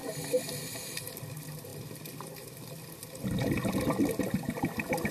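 A scuba diver's exhaled bubbles from the regulator, burbling underwater and heard through the camera housing. After a quieter stretch, a loud bubbling exhalation begins about three seconds in.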